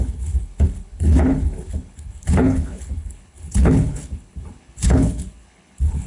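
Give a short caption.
Kitchen knife chopping napa cabbage on a cutting board: a long run of knocks as the blade cuts through the crisp leaves and hits the board.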